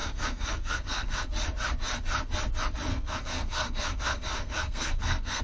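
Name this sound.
file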